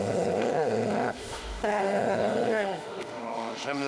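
A dog growling in two long growls, the second ending with a falling pitch.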